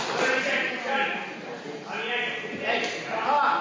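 Indistinct voices of spectators and coaches talking and calling out in a gymnasium, with no single clear voice.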